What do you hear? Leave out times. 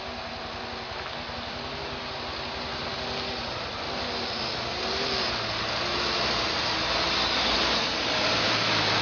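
Truck diesel engines running as the trucks pass.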